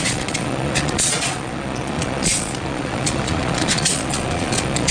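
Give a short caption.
Steel kitchen shears snipping and crunching through hard barnacle shells: sharp, irregular clicks and cracks with a light metallic clatter.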